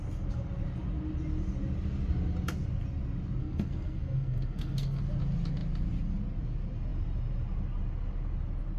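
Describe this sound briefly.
Light metallic clicks and clinks as a small HSS slitting saw blade is worked by hand onto a freshly turned steel arbor shaft; the blade does not slide on easily, the shaft being a tight fit.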